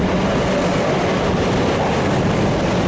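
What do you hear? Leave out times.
Container freight train passing close by at speed.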